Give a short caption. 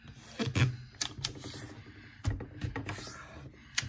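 Square sheet of origami paper being folded and creased by hand on a table: irregular rustling, crinkling and small clicks as the paper is handled and creases are pressed, with a few short pauses.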